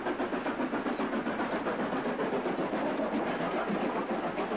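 Stanier Class 5 two-cylinder 4-6-0 steam locomotive working hard up a steep gradient, its exhaust beating in a fast, even rhythm of about five or six beats a second as it passes with its coaches.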